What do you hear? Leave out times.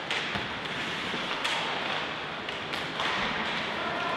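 Steady noise of play in an indoor sports hall, with a few sharp knocks or thumps.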